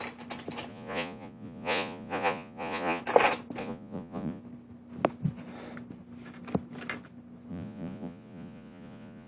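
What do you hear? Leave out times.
Felt-tip marker strokes scratching over paper.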